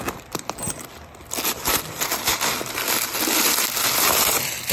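Tissue-paper stuffing crinkling and rustling as a hand pulls it out of a zipped bag. The rustles come in an irregular run and are loudest about four seconds in.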